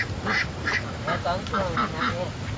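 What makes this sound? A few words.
duck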